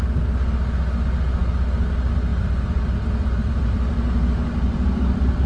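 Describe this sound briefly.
Vehicle engine idling, heard from inside the parked vehicle's cab: a steady low rumble.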